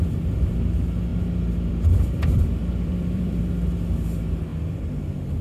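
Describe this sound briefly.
A car driving, heard from inside the cabin: a steady low engine hum with road and tyre noise.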